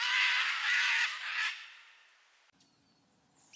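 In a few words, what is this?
macaw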